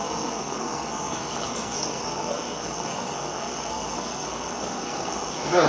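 Steady room noise: a low hiss with a thin, steady high-pitched whine. Near the end comes a brief, louder cry that falls in pitch.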